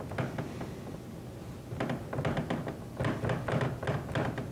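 Dry-erase marker writing on a whiteboard: a stroke or two at the start, then a quick run of short scratchy strokes from about two seconds in, lasting a couple of seconds.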